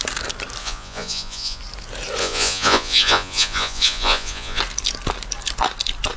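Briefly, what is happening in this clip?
Close-miked eating of small shelled snails: a dense run of sharp, irregular clicks and smacks of lips and shells as the snails are sucked out and chewed.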